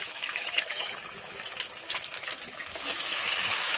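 Two eggs sizzling in hot mustard oil in a kadai: a steady hiss with rapid crackles and spits, and a few louder pops.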